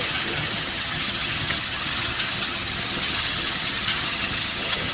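Steak sizzling steadily on a gas flat-top griddle with the burners on low, a fine frying hiss with faint crackles as the crust slowly builds.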